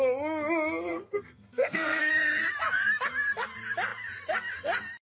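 A person laughing in short repeated bursts, after a drawn-out call with a wavering pitch in the first second. The sound cuts off suddenly near the end.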